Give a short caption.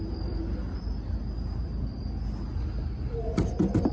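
Crickets chirping steadily in a high, even drone.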